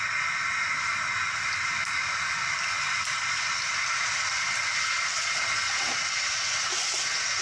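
Steady hiss of a gas burner heating a steel saucepan of water with tea leaves, growing slightly louder, with a few faint ticks.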